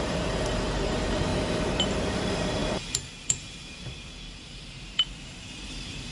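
Machine-shop machinery running with a steady low hum that cuts off abruptly about two and a half seconds in. Then three sharp metallic clinks of metal on metal, two close together and the third about two seconds later.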